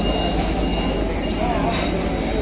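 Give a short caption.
Station platform sound of a standing multiple-unit train: a steady low rumble with faint voices of people in the background.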